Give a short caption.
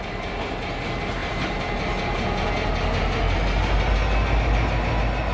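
A pair of EMD SD50-2 locomotives with 16-cylinder diesel engines rumbling as they roll slowly past, with a steady high-pitched whine over the engine sound.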